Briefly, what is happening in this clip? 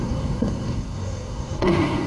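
Badminton racket striking the shuttlecock in backhand net kills.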